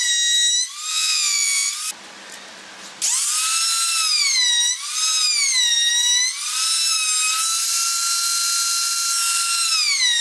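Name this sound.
router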